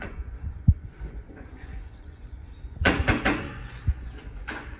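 Metal hurricane storm panels being handled and seated on the bottom-rail screws over a door: a sharp low thud about a second in, then a short burst of metal clattering and knocking around three seconds in.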